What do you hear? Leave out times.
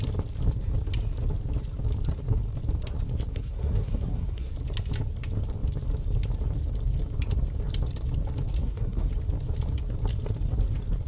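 Wood fire crackling: frequent small sharp pops and snaps scattered irregularly over a steady low rumble.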